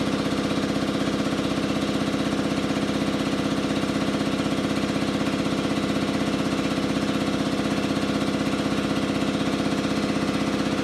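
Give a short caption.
Ingersoll-Rand Type 30 two-stage, air-cooled piston air compressor running, driven by its 5 hp electric motor: a steady hum with a fast, even pulsing.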